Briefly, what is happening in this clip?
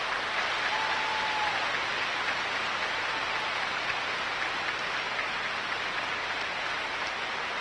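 Large arena crowd applauding.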